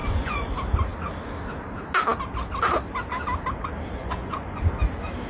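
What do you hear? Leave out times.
Young Aseel chickens peeping in many short, falling chirps.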